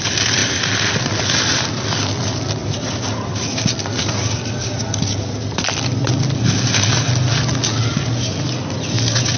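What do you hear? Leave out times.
Dry dirt clods crumbling and crunching in bare hands, with loose soil pouring and pattering back onto the pile.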